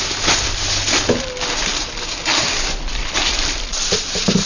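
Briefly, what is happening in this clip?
Baking paper and aluminium foil rustling and crinkling as they are folded and pressed around a large cut of raw lamb.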